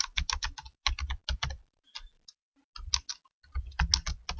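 Typing on a computer keyboard: quick runs of keystrokes, with a short pause a little over two seconds in.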